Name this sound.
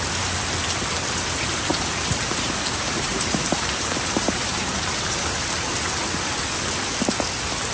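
rain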